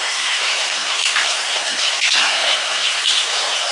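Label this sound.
eating by hand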